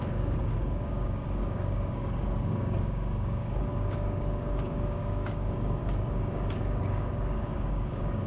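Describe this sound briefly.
Fishing boat's engine and hydraulic pot hauler running steadily with a low hum and a steady whine as a string of lobster pots is hauled in.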